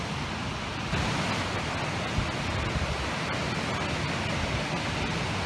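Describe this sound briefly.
Steady rush of surf breaking on a beach, with wind rumbling on the microphone.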